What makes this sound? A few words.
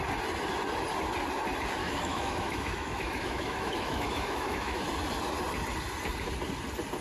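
passenger train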